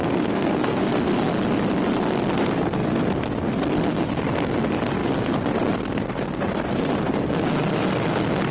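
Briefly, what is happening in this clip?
Aerial fireworks barrage from a Chiarappa Fireworks display: many shells bursting on top of one another so fast that the reports merge into one loud, continuous rumble.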